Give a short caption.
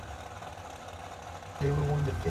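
Dragster engines idling in the lanes, a low, uneven rumble heard faintly, with faint voices in the background.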